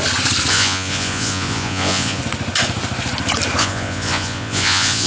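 Water splashing and sloshing in a metal bucket as it is hauled up out of a well and carried, with a sharp knock a little before halfway. A steady low engine hum runs underneath.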